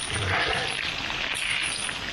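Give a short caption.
Chicken breast, potatoes and eggs frying quietly in a pan over a campfire, a faint steady sizzle with small crackles and ticks from the fire.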